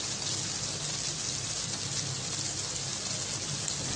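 Chicken kadai curry sizzling and bubbling in a steel kadai on the stove: a steady, even hiss with a low hum underneath.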